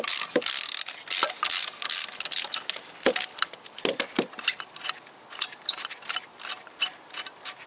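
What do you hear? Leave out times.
Ratchet wrench clicking as a bolt on the engine block is loosened.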